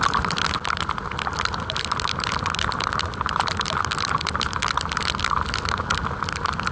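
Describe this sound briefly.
Motorcycle riding noise picked up by an onboard camera: a steady rush with dense, rapid rattling clicks throughout.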